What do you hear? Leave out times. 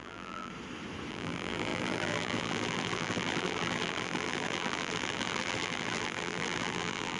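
A red electric regional train passing at speed on the track beside the platform: a rush of wheel and air noise that swells as it comes closer, is loudest as the cars go by.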